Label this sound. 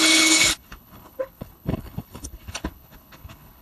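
cordless drill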